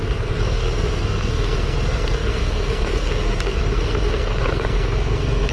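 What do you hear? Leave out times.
Small single-cylinder motorcycle engine running steadily at low speed, heard from a camera mounted on the bike, with heavy wind rumble on the microphone and scattered clicks and clatter from the rough track.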